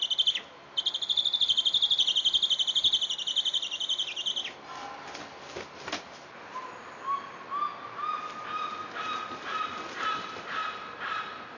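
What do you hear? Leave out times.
Bearded vultures calling while mating.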